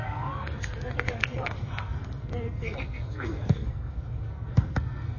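Players calling out on a soccer pitch. A ball is struck sharply about three seconds in, then twice more in quick succession near the end, over a steady low rumble.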